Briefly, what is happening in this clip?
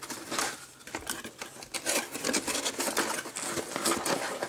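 Cardboard packaging being handled and pulled apart as a CPU tower cooler is lifted out of its box.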